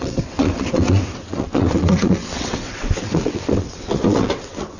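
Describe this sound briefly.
Irregular knocks, clicks and rattles of a Nissan Bluebird's bumper and trim strip being handled and pushed against the car body and its clips.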